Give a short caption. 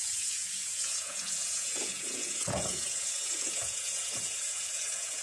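Kitchen tap running into a plastic basin while hands rub and splash fish in the water to rinse off lemon juice.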